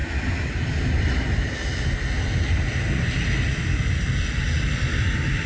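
Airbus A320-232's IAE V2500 turbofan engines at takeoff power during the takeoff roll: a steady, loud rumble with a hiss.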